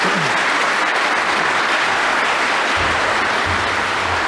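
Audience applauding steadily in a large hall at the close of a speech.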